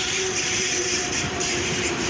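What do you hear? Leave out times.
Electric freight train, hauled by a VL80S locomotive, passing close by.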